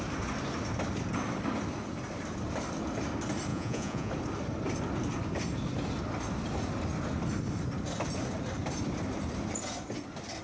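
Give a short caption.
Loaded freight cars rolling slowly past on jointed rail: a steady rumble of steel wheels, with clicks each time a wheelset crosses a rail joint.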